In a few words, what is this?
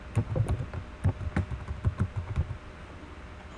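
keyboard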